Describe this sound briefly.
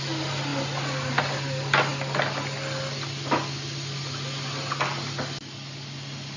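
Cordless drill driving screws through pine planks into a wooden boat frame, in several short bursts of rapid clicks, over a steady hiss and a low hum.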